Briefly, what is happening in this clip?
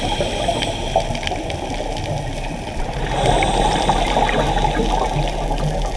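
Scuba diver's exhaled bubbles and regulator, heard muffled underwater through a camera housing.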